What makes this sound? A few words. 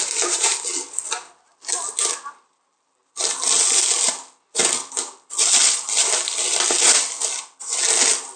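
plastic wrapping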